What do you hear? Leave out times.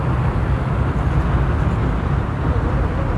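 Steady rumble of city traffic, an even low hum with no single vehicle standing out.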